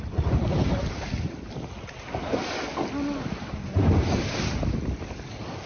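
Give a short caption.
Wind buffeting the microphone on a fishing boat in rough sea.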